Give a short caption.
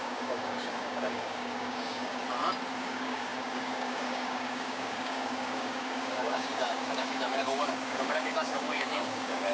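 A boat's engine running steadily at slow speed, a low hum over a hiss of water and air.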